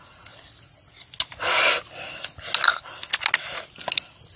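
Small clicks and taps of cooked snail shells being handled and picked at with a thin stick over a clay bowl, with a short rushing noise about two seconds in.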